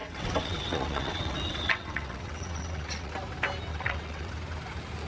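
Street traffic with motorbikes passing: a steady low rumble of engines and road noise, with a few short clicks and knocks.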